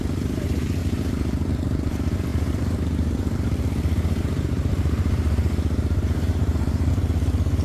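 ATV engine running steadily while riding over a rough dirt track, getting a little louder about halfway through.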